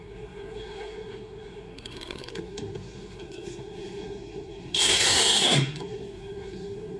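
Cordless drill/driver driving a screw through a drawer slide rail into the cabinet panel, one run of about a second near the end. A few light clicks come before it.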